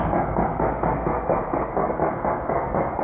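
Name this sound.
bangs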